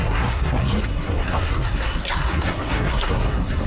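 Wind buffeting a deck-mounted microphone in a steady low rumble, over irregular splashing and lapping of choppy water against a sea kayak as it is paddled.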